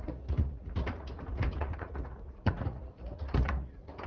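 Foosball in play: the ball being struck and trapped by the plastic men and rods sliding and banging against the table's bumpers, giving irregular sharp knocks, the loudest about two and a half seconds in and again a second later.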